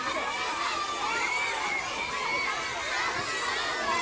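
A large crowd of children shouting and cheering all at once, many high voices overlapping in a steady din.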